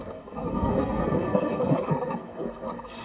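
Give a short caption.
Scuba diver breathing through a regulator underwater: a hissing inhale with a thin whistle, a long burst of bubbling exhaled air.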